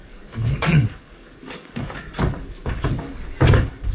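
A series of separate knocks and clunks, the loudest about three and a half seconds in.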